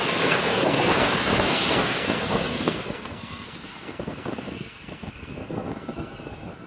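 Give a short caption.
AGE-30 diesel-electric locomotive and passenger train approaching and passing at speed.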